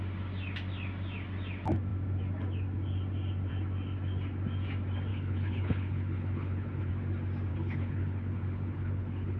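A steady low hum with a run of faint, quick high chirps like a small bird's in the first half, and a couple of soft clicks.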